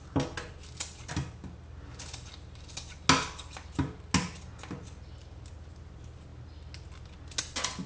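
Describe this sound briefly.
Kitchen scissors snipping raw shrimp, cutting off the legs and the shell along the back: a series of irregular sharp snips with quiet gaps between.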